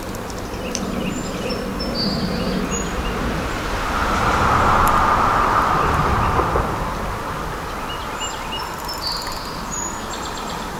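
Outdoor creekside ambience: small birds chirping in two short spells over a steady low rumble, with a broad rushing swell in the middle.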